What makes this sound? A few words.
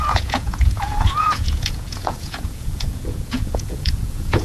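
dog licking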